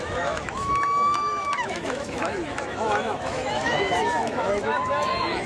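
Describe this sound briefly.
Crowd of spectators shouting and calling out to runners, many voices overlapping, with a few long drawn-out yells.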